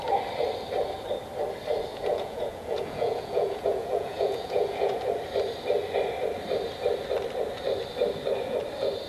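Model steam locomotive's sound module chuffing in a steady, even rhythm as a G-scale garden railway train runs, through the locomotive's small speaker. A whistle tone dies away right at the start.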